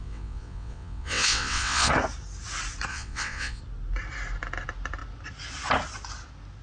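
Pages of a large softcover book being turned by hand: soft paper rustling, with sharp page snaps about one and one and a half seconds in and another about five and a half seconds in.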